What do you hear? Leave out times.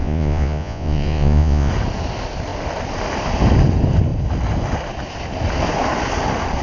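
Wind rushing over a GoPro Hero 3+ microphone during a downhill ski run, mixed with skis scraping over icy, granular snow.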